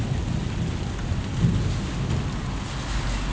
Birdwood Rd, Cambridge, UK - City Thunderstorm
Thunderstorm recorded from garden under shelter. Birds singing and searching for food, passing traffic and general street noise can be heard.
Zoom F1 and Zoom XYH-6 Capsule
United Kingdom, June 2020